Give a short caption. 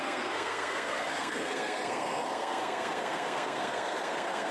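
Propane roofing torch burning with a steady loud roar while heating torch-on bitumen felt, the tone of the rush sweeping up and down now and then.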